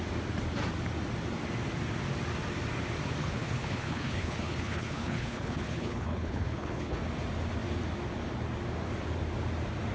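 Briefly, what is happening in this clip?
Steady factory machinery din, a low hum under even noise, with three short sharp clicks.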